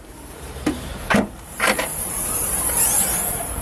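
Hatchback tailgate of a Vauxhall Corsa being opened: a sharp click of the boot release about a third of the way in, a softer knock half a second later, then a steady low rustling noise as the lid rises.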